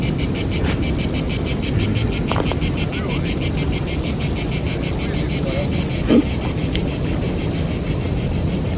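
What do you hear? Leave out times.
Insects chirring in a fast, steady pulsing trill.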